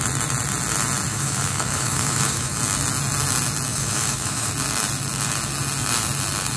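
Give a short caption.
Miller MIG (gas metal arc) welder's arc running steadily as a fillet bead is laid along a steel T-joint.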